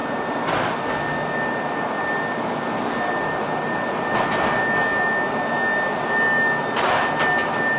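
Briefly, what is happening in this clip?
Steady whirring hum of a standing Meitetsu 1200-series electric train's onboard auxiliary equipment, with a thin high tone that comes and goes.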